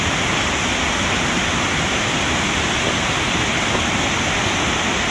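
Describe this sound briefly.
Waterfall.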